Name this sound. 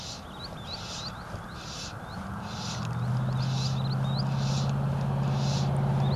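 insects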